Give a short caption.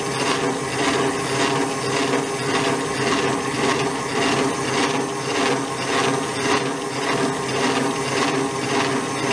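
Electric stand mixer running steadily, its wire whisk beating cake batter in a stainless steel bowl.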